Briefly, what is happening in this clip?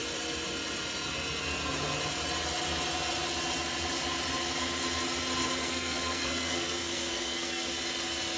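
Parkside portable metal band saw running and cutting slowly through rectangular steel tubing a couple of millimetres thick under light feed pressure: a steady machine whine with several held tones.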